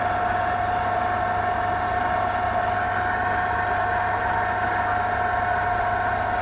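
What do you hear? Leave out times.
Sheet-piling rig machinery running steadily: an engine drone with a constant high-pitched whine over a low hum.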